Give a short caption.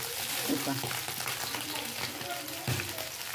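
Indian mackerel (bangda) in a semolina, rice-flour and chilli coating, shallow-frying in a little oil in a nonstick pan: a steady sizzle full of small crackles and pops.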